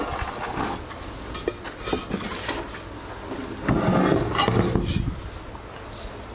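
Cast aluminium parts of a facade-lift gear motor being handled, giving scattered metallic clicks and knocks, with a louder stretch of knocking and rubbing about four seconds in.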